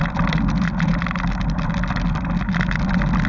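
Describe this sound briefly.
Bike ride over a rough dirt trail, heard from a camera mounted on the bike: a loud, steady drone with constant rattling and jolts from the bumpy ground.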